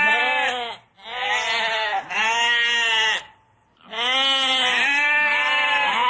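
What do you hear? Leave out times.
Sheep and goats bleating: a long run of separate wavering cries, grouped in short bursts with brief silent gaps between.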